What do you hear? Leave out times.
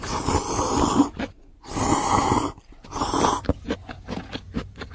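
Close-miked eating.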